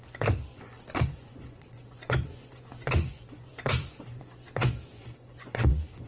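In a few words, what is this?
trading cards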